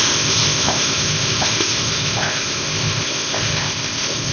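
Diced charque, tomato and onion frying in oil in a metal pot: a steady sizzle.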